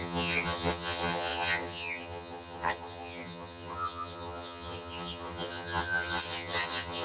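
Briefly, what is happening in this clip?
Chickens clucking faintly in short calls, with a few sharp knocks.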